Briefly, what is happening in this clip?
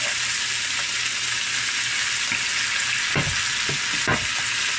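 Clams and crab pieces frying in a nonstick pan, a faint steady sizzle with a few short clicks and pops scattered through it.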